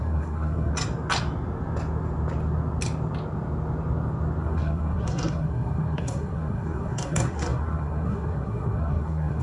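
Irregular small clicks and taps of metal fittings as a telescope is being bolted onto its tripod mount, over a steady low hum.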